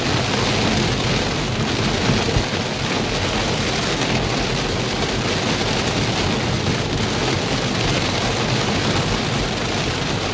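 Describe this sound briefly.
Rain falling steadily on a car's roof and windshield, heard from inside the cabin, over a low rumble of tyres on a wet road.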